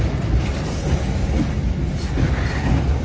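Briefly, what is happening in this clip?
A freight train of loaded container flatcars rolls past on a sharp curve, its wheels keeping up a steady heavy rumble on the rails. Several times the wheels break into short bursts of high-pitched squeal as they take the curve.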